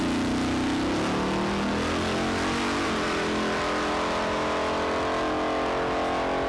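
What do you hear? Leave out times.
Supercharged LS V8 of a Chevy pickup idling steadily at the drag-strip starting line.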